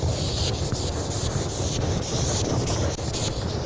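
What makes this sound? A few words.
chalkboard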